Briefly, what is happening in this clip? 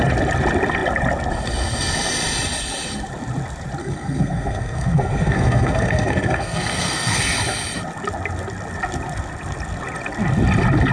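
Scuba diver breathing through a regulator underwater.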